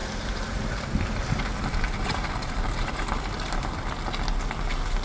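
Car driving along a wet street, heard from inside the cabin: a steady low road-and-engine rumble with tyre hiss and scattered light ticks and clicks.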